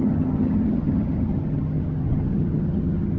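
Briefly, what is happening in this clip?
Honda CRF1000L Africa Twin's 998 cc parallel-twin engine running under way.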